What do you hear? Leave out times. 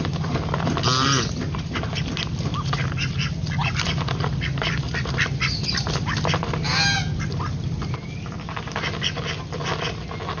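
Domestic ducks and geese feeding from a metal tray: a steady patter of bills clicking and tapping on the tray, with a few loud calls scattered through.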